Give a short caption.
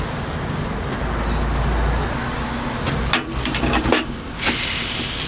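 Bungeoppang batter sizzling in hot fish-shaped baking molds.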